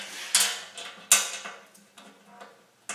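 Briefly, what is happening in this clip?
Metallic clinks and taps as a Milodon oil pan is shifted on the engine block's pan rail and its small bolts are started by hand.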